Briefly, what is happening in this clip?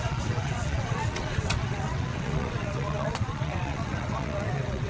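Go-kart engines running with a steady low drone, with people's voices chattering over it.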